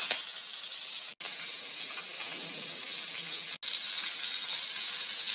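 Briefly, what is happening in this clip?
Chicken leg quarters frying in hot oil in a pan.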